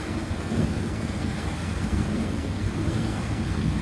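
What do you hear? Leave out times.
Thunderstorm: steady rain hissing, with low thunder rumbling in several swells.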